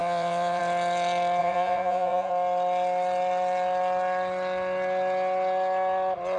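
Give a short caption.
Fiat Seicento race car's four-cylinder engine revving hard through the gears, its pitch climbing and dropping back at gear changes several times.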